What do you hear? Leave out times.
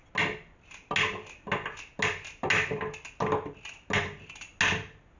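A carrot being peeled by hand.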